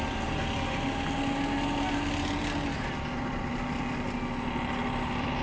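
Steady engine drone and road noise heard inside a moving bus, with a constant hum that drops slightly in pitch about halfway through.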